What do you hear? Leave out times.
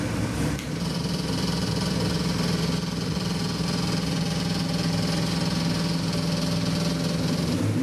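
Chevrolet LS7 427 cubic-inch V8 crate engine with Borla stack injection running on an engine dyno.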